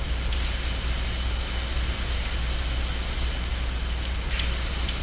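Computer mouse clicks, about five scattered ones, over a steady low electrical hum.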